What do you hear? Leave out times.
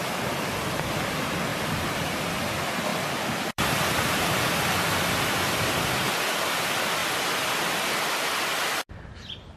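Water pouring over a small cascade of rock ledges: a steady rush of falling water.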